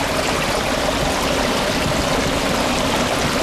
studenice, slovenia - at the concreet barrier, water through long haired moss